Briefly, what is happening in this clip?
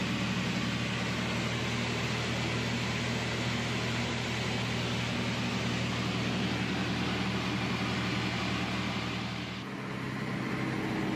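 Light propeller aircraft's engine running steadily.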